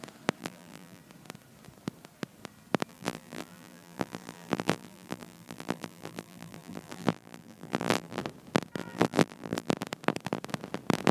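Irregular sharp clicks over a quiet background, coming thickest about seven and a half seconds in and again near the end.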